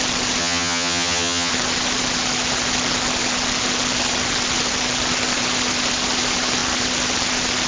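Steady hiss from a webcam's microphone with a steady low hum under it, no other sound.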